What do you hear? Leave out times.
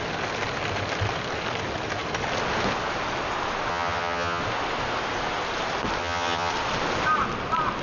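Steady rain falling, with scattered louder drops and taps. The hiss changes in tone abruptly a few times.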